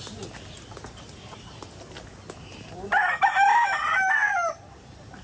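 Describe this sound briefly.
Chickens clucking.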